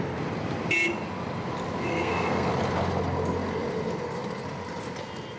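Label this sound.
traffic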